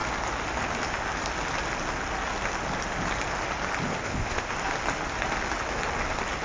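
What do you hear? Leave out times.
A steady, even crackling hiss with no clear events in it, like light rain or distant applause.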